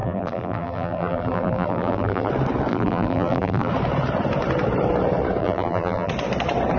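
Military helicopters flying low nearby: steady rotor and engine drone, with a run of sharp ticks near the end.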